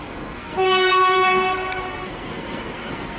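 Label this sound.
train horn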